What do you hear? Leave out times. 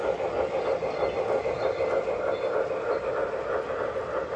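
MTH Premier O-scale PRR Q-2 4-4-6-4 model steam locomotive running, its Proto-Sound 2 sound system playing a steady, rapid steam-chuffing rhythm over the running noise of the model on the track.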